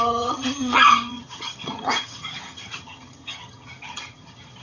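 Small pet dogs, Pomeranians and poodles, vocalizing: a long drawn-out whine that fades out about one and a half seconds in, with a sharp bark about a second in and another about two seconds in, then quieter.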